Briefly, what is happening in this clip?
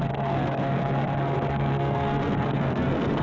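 Motorboat under way on open water: a steady engine hum beneath a loud rush of wind and water.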